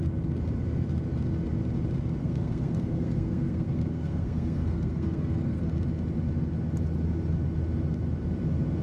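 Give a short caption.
Airbus A310 cabin in the climb after takeoff: the twin turbofan engines and airflow make a loud, steady roar with a few steady hum tones in it.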